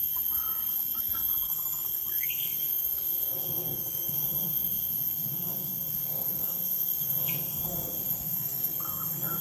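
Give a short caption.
Outdoor rural ambience: birds chirping in short scattered calls over a steady high-pitched drone of insects.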